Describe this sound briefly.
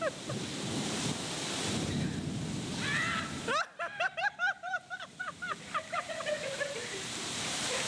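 Two long fits of rapid, high-pitched laughter.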